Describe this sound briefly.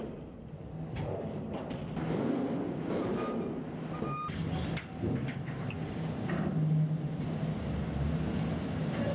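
Hydraulic excavator with a demolition shear tearing up the steel plating of a tank's floating roof: the engine and hydraulics run steadily under repeated sharp metal clanks and squealing.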